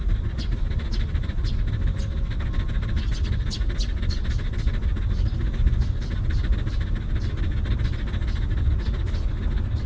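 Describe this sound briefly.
Mother dog panting over a steady low rumble, with short sharp high ticks or chirps scattered irregularly through it.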